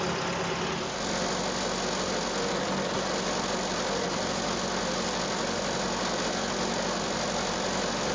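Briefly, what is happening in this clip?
The 1966 Triumph Spitfire's 1147cc four-cylinder engine runs at a fast idle of about 1400 RPM on full choke just after starting.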